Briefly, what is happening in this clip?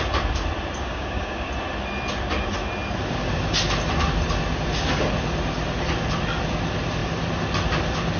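Electric buffing machine running steadily while a metal door handle is pressed against its polishing wheel.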